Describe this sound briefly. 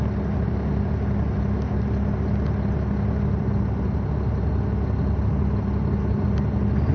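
Caterpillar C13 diesel of a NABI 40-SFW transit bus, heard from the rear seats inside the bus. It runs at a steady hum.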